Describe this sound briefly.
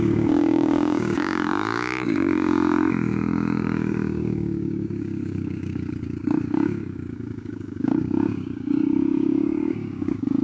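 Off-road dirt bike engine revving up and dropping back again and again as it is ridden on a dirt track.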